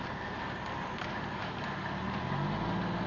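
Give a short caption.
Off-road Jeep engine running under load as the Jeep is hauled up a steep muddy slope on its winch cable.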